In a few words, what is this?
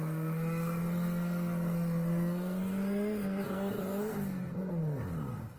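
car burnout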